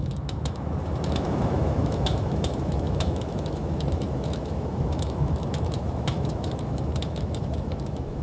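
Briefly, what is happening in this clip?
Campfire crackling faintly: irregular sharp pops and snaps from burning wood, over a steady low rumble.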